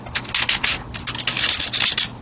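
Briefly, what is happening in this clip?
Hand ratchet clicking rapidly as it is swung back and forth to run down bolts on the top of the cylinder head.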